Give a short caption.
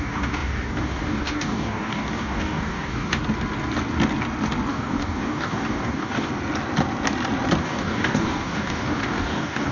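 Model railway locomotives running on the layout.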